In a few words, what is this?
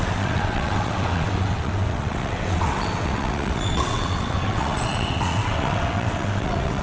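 pickleball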